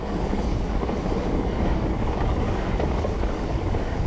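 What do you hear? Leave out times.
Mountain bike riding down a dirt trail.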